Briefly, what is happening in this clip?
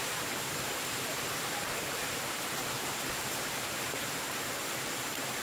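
Steady, even rushing outdoor noise with a faint constant high-pitched whine, broken by a few isolated soft knocks.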